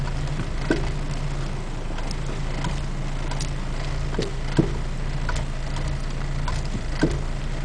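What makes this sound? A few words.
car suspension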